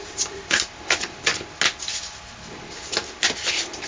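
A deck of tarot cards being shuffled by hand: a run of sharp little snaps and flicks as the cards strike one another, with a short pause in the middle before a few more near the end.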